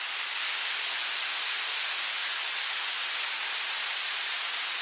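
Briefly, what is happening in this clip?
Waterfall's falling water rushing in a steady, even hiss.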